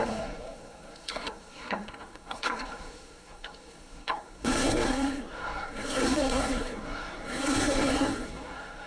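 Metal clicks and knocks from hands working on a band sawmill's blade housing, one of them ringing briefly, then three long rasping rubs about a second and a half apart.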